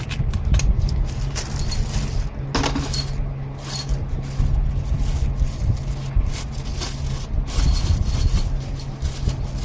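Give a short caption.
Small metal parts clinking and scraping as a bolt is taken out of a plastic hardware bag and the valve spring compressor's steel bracket is set down on an aluminium cylinder head.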